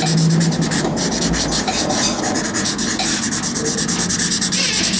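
Pencil shading on paper: faint, quick scratchy strokes of graphite laying down a dark-to-light gradation.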